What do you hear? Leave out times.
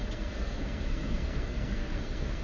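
Steady low rumble of a car driving along a smooth road, heard from inside the cabin.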